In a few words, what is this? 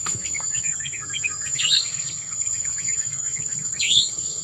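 insects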